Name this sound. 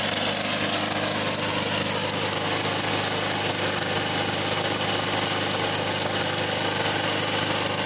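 lawnmower engine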